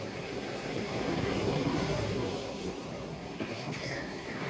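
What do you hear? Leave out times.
Surf washing onto the beach in slow swells, with wind buffeting the microphone.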